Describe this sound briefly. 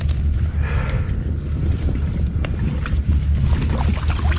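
Wind buffeting the microphone as a steady low rumble, with water splashing now and then as a yellowtail thrashes at the side of a kayak.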